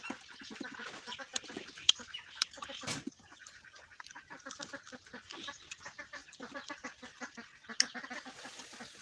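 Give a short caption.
Chickens clucking, with many sharp clicks and smacks of fruit being bitten and chewed close to the microphone.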